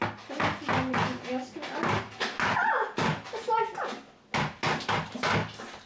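Eggs knocked against a mixing bowl and cracked, then forks clinking and scraping in the bowl as the butter, sugar and eggs are stirred together: a run of short sharp knocks.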